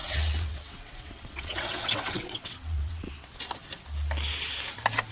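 Aguamiel (maguey sap) being poured from a plastic bottle through a hose into a plastic jug, with liquid splashing and trickling on and off. A few low thuds are mixed in.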